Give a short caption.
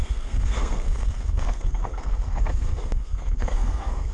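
Mountain bike riding down a steep dirt trail: steady wind rumble on the bike-mounted camera's microphone, with the bike rattling and giving several sharp knocks over bumps.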